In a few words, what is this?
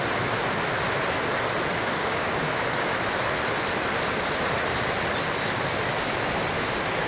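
starling flock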